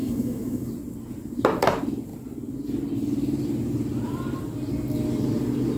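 A low, steady mechanical hum, with two short sharp clicks just under one and a half seconds in.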